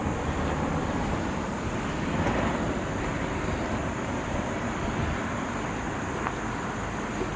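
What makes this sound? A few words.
engine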